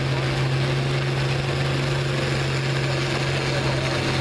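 International 1456 tractor's turbocharged six-cylinder diesel running steadily under load as it pulls a weight-transfer sled, a constant low engine drone.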